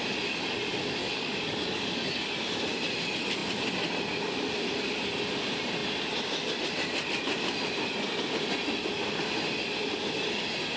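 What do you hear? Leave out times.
Loaded coal train's hopper cars rolling past at speed: a steady, loud rush of steel wheels on the rails with continuous clatter from the trucks.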